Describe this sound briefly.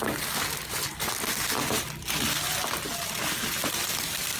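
Thin plastic bag and plastic pillow wrapping crinkling and rustling as they are handled and pulled apart.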